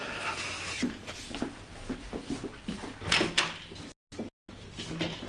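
Wooden door being handled and opened, with a series of clicks and knocks, the two loudest about three seconds in and another near the end. The sound cuts out briefly just after the middle.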